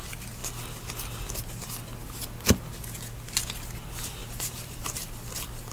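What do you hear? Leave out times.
Glossy trading cards being flipped through by hand: soft clicks and slides of card stock.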